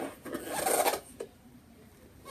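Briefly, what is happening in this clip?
Wrapping paper rustling and crinkling as a small gift box is unwrapped by hand.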